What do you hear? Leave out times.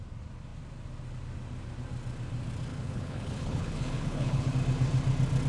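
A CC 206 diesel-electric locomotive runs slowly past close by. Its diesel engine gives a low, pulsing drone that grows steadily louder as it approaches and comes alongside.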